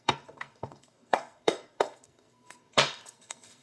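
A tarot deck being handled on a table: about six sharp taps and knocks with short quiet gaps between, the loudest about three seconds in.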